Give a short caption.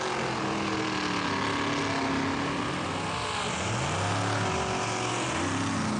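Mud-bog Chevrolet pickup's engine revving hard over and over, the pitch rising and falling as the driver works the throttle, while the spinning tyres churn through deep mud.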